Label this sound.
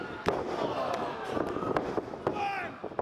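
wrestling ring impact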